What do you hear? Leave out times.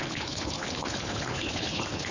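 Thick tomato stew simmering in a pot, with a steady crackle of many small pops and bubbles breaking at the surface.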